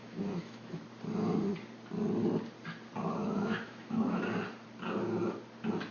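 Puppies growling during play-fighting, in short rough bursts about once a second.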